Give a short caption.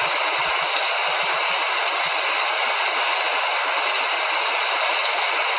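Heavy rain falling steadily: a dense, even hiss that holds at one level throughout.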